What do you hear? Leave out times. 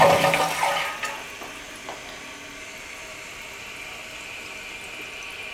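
2005 Eljer Titan two-piece toilet flushing.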